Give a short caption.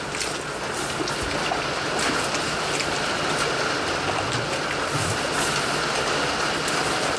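Rain pattering on a corrugated metal roof: a steady hiss dotted with sharp ticks.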